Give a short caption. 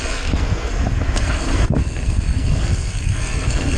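Mountain bike riding fast down a dirt trail: steady wind buffeting on the microphone and tyres rolling over the dirt, broken by several sharp clacks from the bike as it hits bumps.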